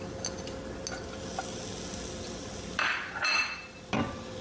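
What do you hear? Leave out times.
Chopped garlic crackling faintly in hot oil in a pot, with scattered small pops.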